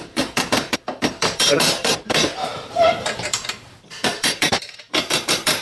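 Irregular metallic clicks and clinks of a hand tool, bolts and washers against steel crash-guard brackets as the guards are bolted onto the motorcycle frame. The clicks come in quick clusters, with a pause of about a second and a half two-thirds of the way through.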